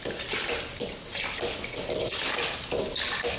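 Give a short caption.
Gasoline running from a siphon hose into a plastic drain pan, splashing and gurgling in uneven spurts: old fuel being drained out of an ATV's tank.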